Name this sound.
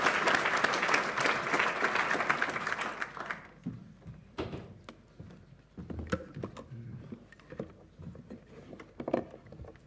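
applause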